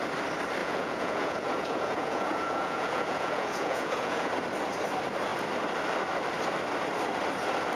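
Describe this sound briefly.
Keikyu New 1000 series motor car with Mitsubishi IGBT-VVVF drive running at speed, heard from inside the car: a steady rumble of wheels on rail with light clickety-clack over rail joints.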